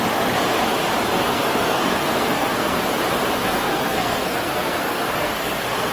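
A steady rushing noise with no distinct events.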